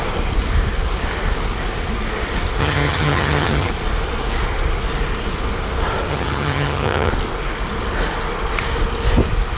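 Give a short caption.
Wind buffeting the microphone and a gravel bike's tyres rolling on the road.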